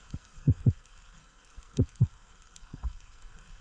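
Underwater recording during a freedive descent: muffled low thumps come in two close pairs, the pairs a little over a second apart, with a few fainter ones, over a faint steady hiss of water.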